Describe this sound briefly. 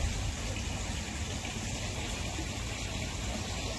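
Steady trickling and running water of a garden koi pond.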